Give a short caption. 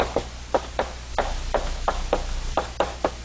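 Chalk striking and writing on a blackboard.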